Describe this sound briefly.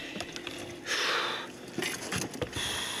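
Choppy lake water lapping and splashing against the hull of a small boat in irregular swells, with scattered sharp knocks and rustles as a small black bass and the tackle are handled.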